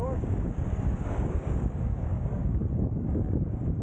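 Wind buffeting the microphone in a steady low rumble, over small sea waves washing onto a sandy shore.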